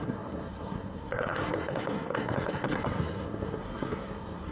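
Aerial fireworks bursting: a cluster of bangs about one and a half seconds in, then a quick run of sharp crackling pops over the next second and a half.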